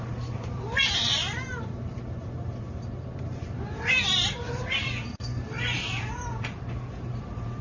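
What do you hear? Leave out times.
Domestic cat meowing repeatedly, about five drawn-out meows that rise and fall in pitch, over a low steady hum.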